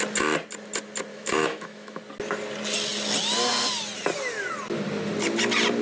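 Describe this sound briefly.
Hand-held power drill run in short bursts, drilling holes into wood. Its motor speeds up and slows with each squeeze of the trigger. The bursts come in quick series, with a few longer runs.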